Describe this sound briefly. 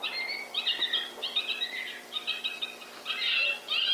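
High-pitched yipping and squealing animal calls in quick repeated bursts, several overlapping, some sliding in pitch.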